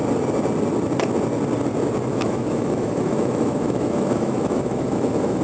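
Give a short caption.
Steady cabin noise inside a BMW E90 3 Series at high Autobahn speed: engine, tyre and wind noise blended into one even drone, with a low steady hum underneath.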